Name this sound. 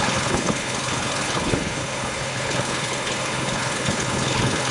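air compressor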